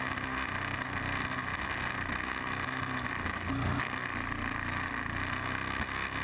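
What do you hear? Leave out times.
Mechanair spark-ignition model aircraft engine running steadily and driving its propeller, heard close up from on board the model.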